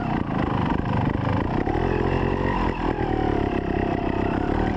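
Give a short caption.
Trials motorcycle engine running close up under the rider's throttle, revving and falling back in repeated blips as it picks along a snowy section.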